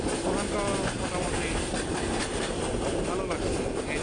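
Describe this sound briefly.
Train running along the track, heard from inside a passenger carriage: a steady rumble with wheel clatter.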